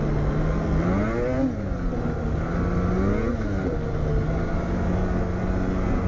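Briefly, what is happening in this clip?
Polaris Matryx Assault 146 snowmobile's two-stroke engine running steadily at trail speed, its pitch stepping slightly up and down with the throttle.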